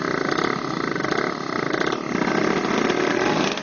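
Drag-racing motorcycle engine revving at high rpm, a buzzy sustained note whose pitch wavers.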